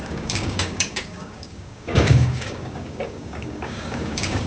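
Lift (elevator) mechanism: scattered light clicks, with one low clunk about two seconds in.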